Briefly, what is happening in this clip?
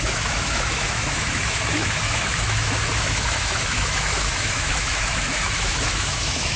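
Small backyard koi pond waterfall: water falling steadily over stacked stones into the pond.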